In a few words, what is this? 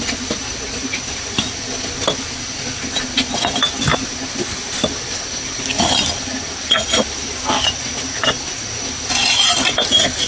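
bricks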